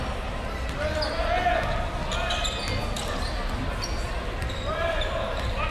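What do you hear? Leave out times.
Basketball bouncing on a hardwood gym floor as a player dribbles, with many short sharp bounces, over spectators talking and shouting throughout.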